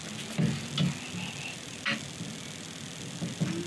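Light, scattered clicks and knocks, about five spread over a few seconds, as clamps and wooden chair parts are handled during a glue-up.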